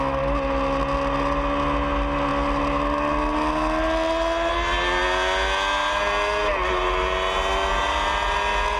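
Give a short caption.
2003 Honda CBR600RR's inline-four engine running hard at high revs on track, its note climbing and falling with speed and breaking off sharply a few times as gears are changed. Wind rushes over the microphone underneath.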